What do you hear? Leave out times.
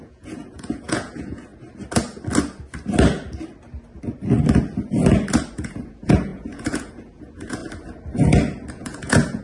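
GAN Megaminx being turned with one hand: rapid, irregular plastic clicks and clacks as its faces snap round.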